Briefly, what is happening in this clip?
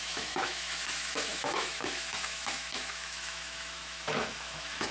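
Diced raw chicken breast sizzling as it goes into melted butter in a hot saucepan.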